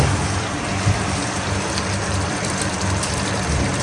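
Steady low kitchen hum from the stove area, with a couple of soft knocks as cooked rice is scooped onto the biryani masala in the pot.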